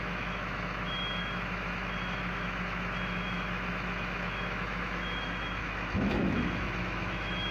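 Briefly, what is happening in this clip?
Mercedes-Benz Axor 1829 refuse truck's diesel engine running steadily to drive the compactor hydraulics as the raised tailgate is worked.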